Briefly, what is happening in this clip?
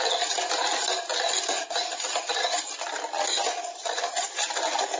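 Steel spoon stirring liquid in a stainless steel bowl, with irregular clinks and scrapes of the spoon against the bowl: instant coffee and sugar being dissolved in boiling water.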